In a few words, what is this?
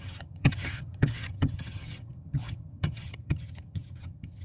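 lint roller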